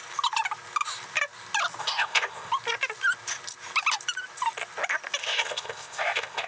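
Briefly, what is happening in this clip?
Sped-up voices of two people talking while building LEGO, turned by the time-lapse into fast, high-pitched, chipmunk-like chattering that never forms words.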